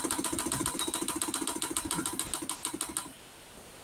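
Computer mouse scroll wheel clicking through its notches in a fast, even run of about ten clicks a second, stopping suddenly about three seconds in.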